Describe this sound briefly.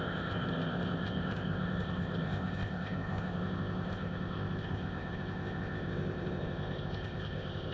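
Small dirt-oval race car's engine heard from inside the cockpit, running hard at racing speed.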